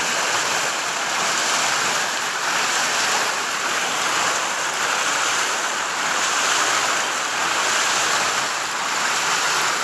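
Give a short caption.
Water pouring and splashing through the buckets of a turning steel waterwheel, a loud, steady rushing.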